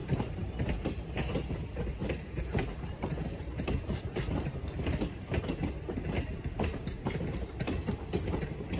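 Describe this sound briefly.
Passenger train coaches rolling past close by, a steady rumble with the wheels clicking and clacking over rail joints.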